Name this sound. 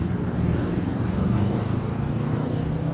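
road traffic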